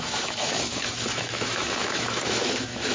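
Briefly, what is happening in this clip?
Padded mailing envelope crinkling and rustling in irregular bursts as it is handled and a clock radio is drawn out of it.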